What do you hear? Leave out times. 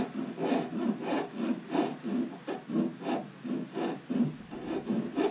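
Small hand rasp filing carved wood, rapid back-and-forth rasping strokes roughing out the tip of a carved tail.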